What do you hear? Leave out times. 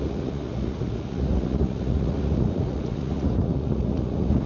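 Wind buffeting the microphone: a loud, uneven low rumble.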